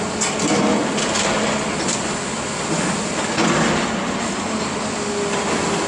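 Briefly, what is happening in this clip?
Tracked excavator's engine running steadily.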